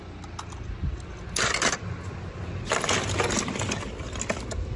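Hollow plastic ball-pit balls clattering and knocking together as a hand digs through them, with scattered clicks and two busier bursts.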